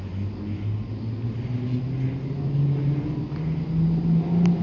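Cable drive of a POMA cable-driven airport people mover running as a train comes in: a low mechanical hum that rises steadily in pitch and grows louder. There is a single sharp click near the end.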